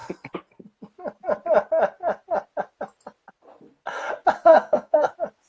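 Men laughing hard in a long run of quick, rhythmic ha-ha pulses, easing briefly about three and a half seconds in and then breaking out again.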